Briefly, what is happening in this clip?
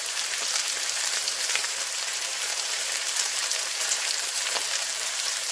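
Sliced potatoes, onions and green peppers sizzling in a frying pan: a steady crackling hiss full of tiny pops.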